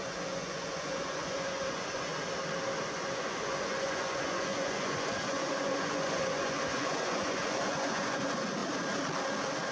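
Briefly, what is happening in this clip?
PKP Intercity electric locomotive hauling a passenger train approaching slowly along the platform, its steady hum and rumble of wheels on the rails growing steadily louder as it draws near.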